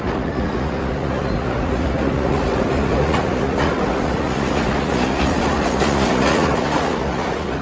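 A vintage R1-9 subway train running through an underground station without stopping. Its wheels on the rails make a steady, loud rumble with occasional clicks, a little louder midway as the cars pass closest.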